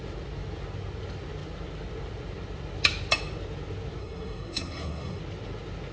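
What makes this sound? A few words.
ladle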